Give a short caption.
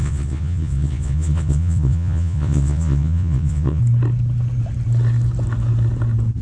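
Baitcasting reel cranked to bring in a small snakehead.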